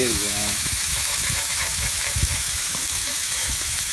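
Tilapia pieces frying in oil on a large flat pan, a steady sizzling hiss.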